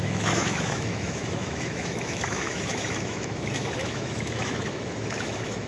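Steady wind buffeting the microphone, with small waves lapping against a concrete-block shoreline over a low, steady rumble.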